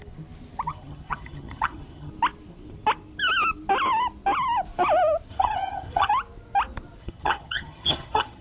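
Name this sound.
guinea pig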